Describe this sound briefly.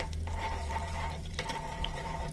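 Green chillies, ginger and garlic sizzling in hot ghee in a small pan (a tadka), with scattered little sputtering pops.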